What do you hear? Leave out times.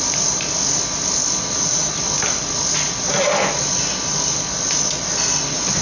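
Metal spatulas tapping and scraping on a stainless ice-cream roll cold plate as they chop and gather ice cream.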